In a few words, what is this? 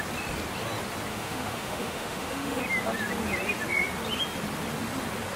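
bird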